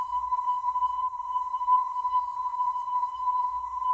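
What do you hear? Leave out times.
Steady 1 kHz sine-wave test tone, unbroken.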